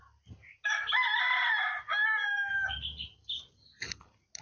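A rooster crowing once, a long two-part call lasting about two seconds, followed near the end by two short sharp clicks.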